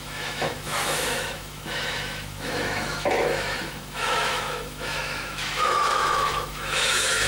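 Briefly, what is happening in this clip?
A man breathing hard through a set of barbell repetitions.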